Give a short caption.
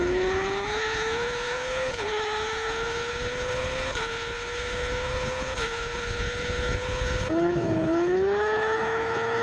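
Yamaha YZF-R6's inline-four engine at racing revs, heard from onboard the bike: the pitch climbs steadily and drops sharply again and again as it works through the gears.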